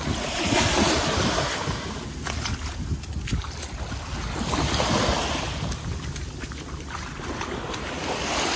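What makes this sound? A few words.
waves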